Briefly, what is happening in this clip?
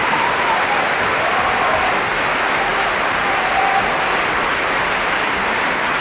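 A large theatre audience applauding steadily, a long unbroken ovation of many hands clapping at an even level.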